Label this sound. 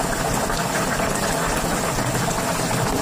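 simmering sauce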